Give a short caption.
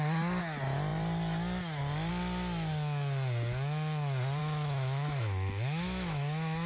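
Stihl MS 193 T two-stroke top-handle chainsaw cutting palm fronds, its engine pitch rising and falling again and again as the throttle is worked under load.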